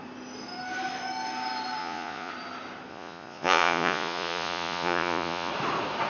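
Stockholm metro C6 car braking into a station, with thin high-pitched wheel and brake squeal over the running rumble. About three seconds in, a sudden loud hiss starts and keeps going, with a steady hum beneath it.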